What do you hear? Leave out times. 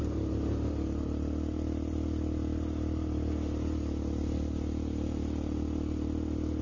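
ATV (quad bike) engines running at a steady, unchanging pitch while riding.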